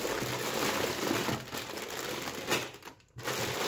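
Plastic bags of Lego parts crinkling and rustling as hands rummage through them, with a brief pause about three seconds in.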